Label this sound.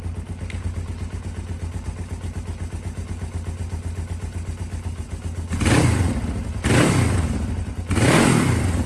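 motorcycle engine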